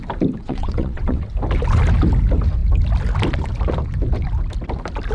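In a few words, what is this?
water lapping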